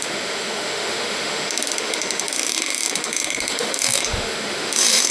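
Pflueger Trion spinning reel being cranked against a hooked, fighting fish, its gears ticking rapidly in several short bursts.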